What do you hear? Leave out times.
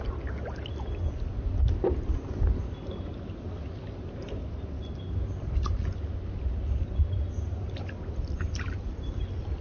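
Canoe paddling: the paddle dipping and water trickling and sloshing, with scattered sharp knocks.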